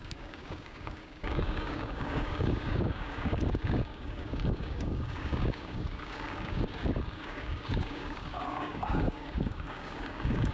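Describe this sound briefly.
Wind buffeting the camera microphone of a mountain bike riding fast on a gravel road, with tyre noise from the gravel underneath; the low gusts come and go irregularly.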